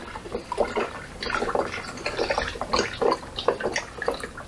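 Spirit being poured from a bottle into a jar of cranberries for a tincture, splashing in short, irregular spurts.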